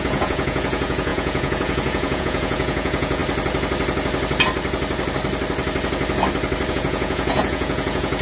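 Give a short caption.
An engine idling steadily.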